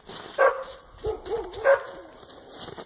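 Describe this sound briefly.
A dog barking over and over.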